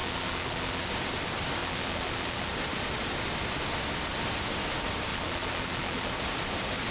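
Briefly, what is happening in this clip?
A steady, high-pitched pure sine tone at 11,367 Hz, held at one constant pitch and level: a test tone for checking speakers and headphones, also played to shake water and dust out of a phone speaker.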